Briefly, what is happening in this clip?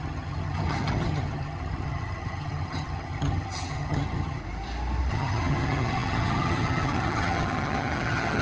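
Side-loader garbage truck idling, its engine revving up in two stretches to drive the hydraulic lifting arm, with a rising hydraulic whine and several sharp clanks.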